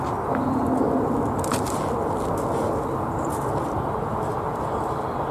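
Hands rummaging through loose, crumbly potting compost on a plastic tarp, with soft scattered rustles over steady outdoor background noise and one sharp click about one and a half seconds in.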